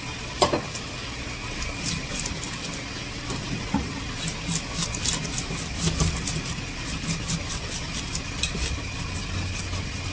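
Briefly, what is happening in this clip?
Metal fish scaler scraping the scales off a red sea bream on a plastic cutting board: a faint run of quick scratchy clicks.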